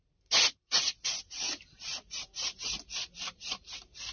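Aerosol can of AC refresher foam cleaner spraying into car dashboard air vents in short hissing bursts, about three a second, starting about half a second in.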